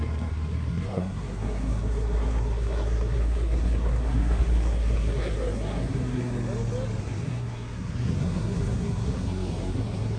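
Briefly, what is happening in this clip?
A Willys MB's L134 four-cylinder engine crawls over rock in super-low gearing.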